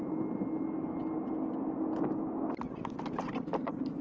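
Electric air pump running with a steady hum, inflating an air-beam tent. Near the end, a run of sharp clicks and taps sounds over the hum.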